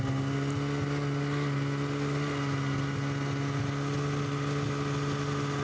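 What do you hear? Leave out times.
Snowmobile engine running loud and close at a steady cruising pitch while towing sleds, after climbing in pitch in the first moment.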